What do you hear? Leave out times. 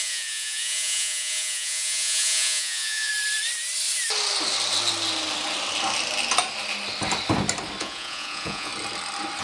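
Handheld angle grinder running with its disc grinding into a steel dagger blade clamped in a vise. The motor's whine dips and recovers as the disc bites, over a steady hiss of grinding.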